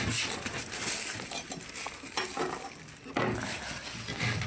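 Thick freezer frost being scraped and chipped, a crunchy scraping broken by about four sharp knocks, the loudest a little over three seconds in.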